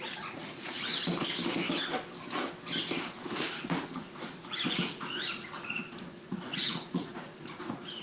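Akita chewing and gnawing on a toy, a run of irregular scratchy, crunchy bites and scrapes.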